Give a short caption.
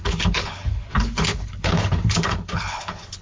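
Irregular knocks, thunks and rattles of disassembly work: a wooden locker door being opened and handled, and old windlass relay wiring being pulled loose.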